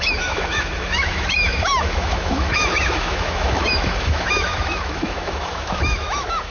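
A flock of gulls calling: many short, sharp cries that overlap, thicker in the first half and thinning toward the end, over a low steady rumble.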